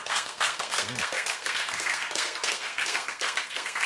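Audience applauding: many hands clapping in a dense, steady patter, with a brief voice about a second in.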